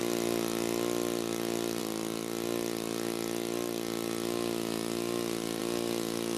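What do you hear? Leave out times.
O.S. four-stroke model engine with overhead valves and pushrods, running on methanol–castor oil glow fuel.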